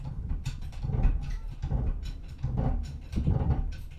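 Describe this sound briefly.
Hydraulic shop press being pumped by hand to press a new bearing into place: a series of creaking, clunking pump strokes.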